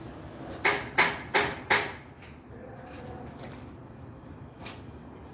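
Four sharp knocks on something hard, about a third of a second apart, each ringing briefly, followed by a few faint clicks.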